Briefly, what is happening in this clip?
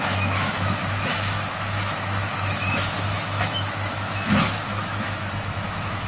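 Heavy machinery running steadily under load while dragging a correntão, a heavy chain, through cerrado scrub to knock down the trees. Scattered sharp cracks of breaking wood come through.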